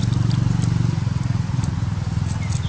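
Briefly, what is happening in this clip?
Outdoor ambience dominated by a steady low rumble.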